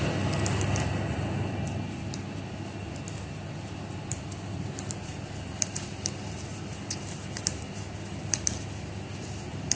Soundscapes > Indoors
A short clip of the sound of knitting over a boiling pot in the background. Recorded with a Motorola Edge 50.